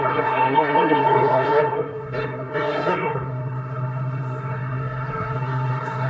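Locomotive horn of an approaching express train sounding a long blast, breaking off briefly about one and a half seconds in and sounding again for about another second. After it stops, the rushing noise of the oncoming train grows steadily louder.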